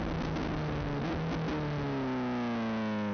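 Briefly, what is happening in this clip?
BMW S1000RR inline-four engine running with its muffler removed, very loud, holding a steady pitch while the bike cruises.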